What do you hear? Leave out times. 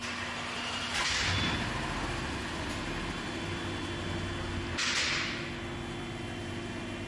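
Motor oil poured from a plastic jug into a Caterpillar oil filter to pre-fill it, over a steady low shop hum.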